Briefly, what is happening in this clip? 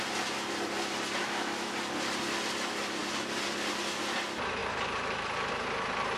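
A heavy engine running steadily.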